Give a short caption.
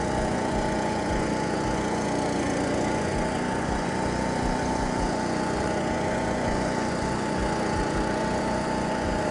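Honda-engined Caiman Rolo 70H flail mower running steadily at an even pitch while mowing tall grass.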